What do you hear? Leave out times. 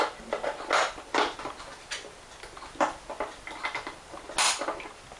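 Plastic clicks and knocks of a 9-volt battery being snapped onto its clip and pressed into a plastic EMF meter's battery compartment, with the battery cover being handled and the meter moved on a wooden table. A handful of separate sharp clicks.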